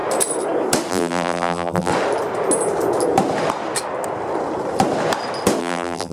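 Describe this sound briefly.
Gunfire from rifles along a firing line.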